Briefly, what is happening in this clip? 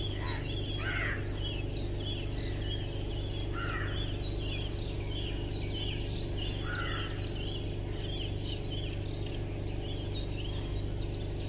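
Small birds chirping continuously in rapid short notes, with a crow cawing now and then, over a steady low hum.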